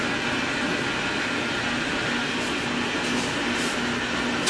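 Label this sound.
laundry machine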